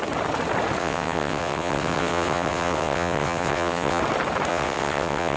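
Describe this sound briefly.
Small motorboat under way on a river: the engine's steady drone mixed with water rushing along the hull, loud and unchanging throughout.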